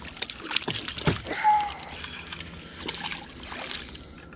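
Hooked crappie splashing and thrashing at the water's surface as it is played in, in a series of short splashes, loudest about one and a half seconds in.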